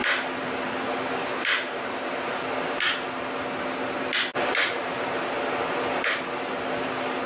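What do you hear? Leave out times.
A kitchen knife clicking against a granite countertop as a peeled banana is cut into pieces.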